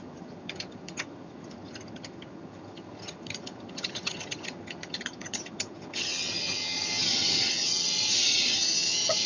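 A few light clicks, then electric hair clippers switch on abruptly about two-thirds of the way in and run with a steady buzz against short hair.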